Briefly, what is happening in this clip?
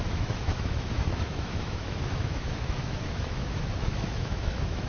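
Steady rushing noise with a heavy, unsteady low rumble and no distinct events.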